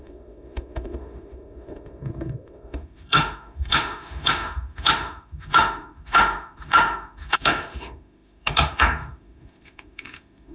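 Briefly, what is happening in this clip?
A ceramic cup knocked down onto a desk, with a few more knocks soon after; later, laptop keyboard typing.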